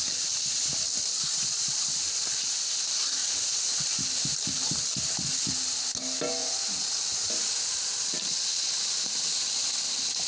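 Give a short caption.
Spice paste and chopped meat sizzling loudly in a hot oiled wok, with a spatula scraping and stirring.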